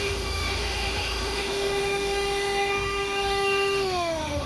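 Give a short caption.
Voroly 120 W 12 V handheld car vacuum cleaner switched on, its motor whine rising quickly to a steady high pitch while vacuuming a car seat.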